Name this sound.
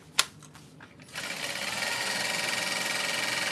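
sewing machine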